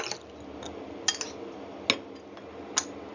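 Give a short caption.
A metal spoon clinking against a glass mixing bowl while a salad is tossed.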